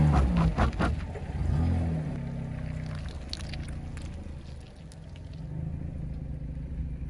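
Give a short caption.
Car engine running as its tyre rolls over and crushes objects on asphalt, with scraping and crackling.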